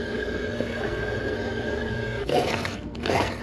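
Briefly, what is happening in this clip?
Water running from a dispenser into a plastic cup with a steady hum.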